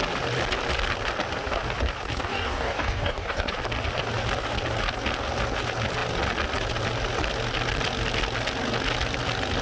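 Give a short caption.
Wind rushing and buffeting against the microphone over the engine and road noise of an open vehicle moving at speed.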